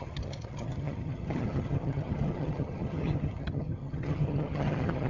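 Mountain bike descending a dirt trail: wind buffeting the microphone over a low rumble of tyres on dirt, with scattered small clicks and rattles from the bike.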